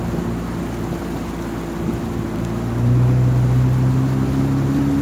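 Boat's outboard motor running steadily, then throttled up about two and a half seconds in, its pitch and loudness rising.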